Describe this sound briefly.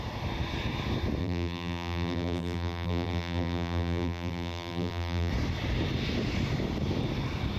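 Boeing 787-8 Dreamliner's jet engines running at low taxi power as the airliner taxis close by: a steady rumble with a faint high whine over it.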